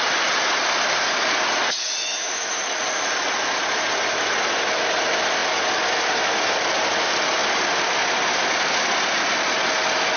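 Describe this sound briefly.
A retired 1995 HME fire engine's diesel engine idling steadily.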